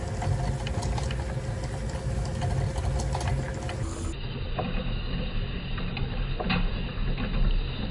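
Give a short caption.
3D-printed lens grinding and polishing machine running, its small motor turning the plastic polishing head against the lens, with a steady mechanical whir and scattered light clicks and ticks.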